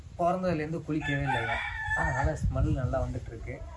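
A rooster crowing once, a long high call, over a man talking.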